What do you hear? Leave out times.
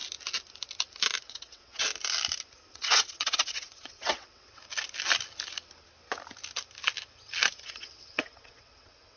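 Fresh bamboo shoot husks being stripped off by hand: irregular bursts of crackling, tearing sheaths.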